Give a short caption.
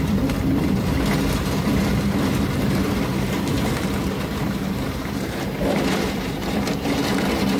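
Heavy rain pouring steadily, with drops striking the window pane, and a low humming tone that comes and goes underneath.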